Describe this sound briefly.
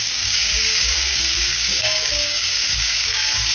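Sliced onions sizzling in melted butter in a cast-iron pot while a wooden spatula stirs them.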